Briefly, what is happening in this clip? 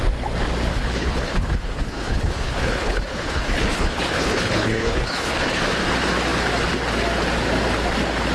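Outboard motor of a small open boat running at speed, with water rushing along the hull and wind on the microphone.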